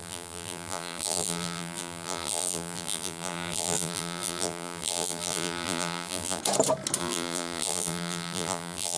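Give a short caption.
Small spring-loaded automatic centre punch snapping repeatedly against the remains of a broken steel stud inside a hardened thread chaser nut.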